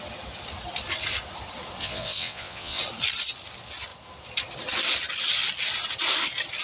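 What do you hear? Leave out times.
Newspaper masking paper and masking tape being pulled off a painted truck body and crumpled by hand.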